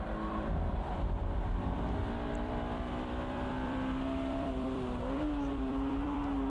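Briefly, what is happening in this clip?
Honda roadster's engine pulling at high revs on a fast lap, heard from the open cockpit over wind and road noise. The note holds high for long stretches, sags briefly several times where the driver lifts or shifts for a corner, and climbs again.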